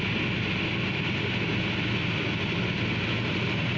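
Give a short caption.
Fiat 640 tractor's diesel engine running steadily under load, driving a wheat-straw chopper, with the continuous rushing hiss of the chopper cutting stubble and blowing chopped straw into the trolley.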